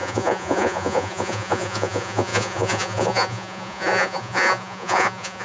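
Metal bearing-puller parts being worked by hand against a washing machine tub's front bearing hub while the tool is centered: scraping and rubbing with light clicks, and a few louder short rasps about two-thirds of the way through. A low steady hum runs underneath.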